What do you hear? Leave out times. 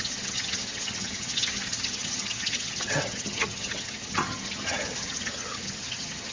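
Hot oil sizzling steadily in a frying pan with sliced garlic and chilli as pieces of floured hake are laid in, with scattered crackles and pops and a few louder clicks.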